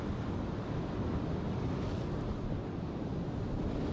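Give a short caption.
Ocean surf breaking against rocks, a steady heavy wash, with wind buffeting the microphone.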